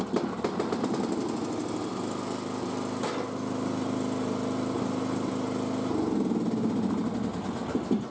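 Briggs & Stratton 17 hp single-cylinder vertical-shaft engine of a Cub Cadet 1170 riding mower running rough with a thumping beat, then cutting off near the end. The owner puts the rough running down to a leaking carburetor needle and seat letting gasoline into the crankcase.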